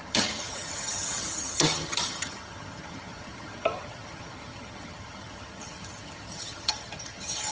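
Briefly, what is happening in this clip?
Hands handling the glass panels of a glass display case: about six sharp clicks and knocks spread through.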